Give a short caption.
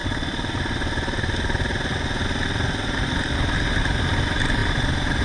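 Motorcycle engine running steadily while the bike rides along, heard from a camera mounted on the moving motorcycle.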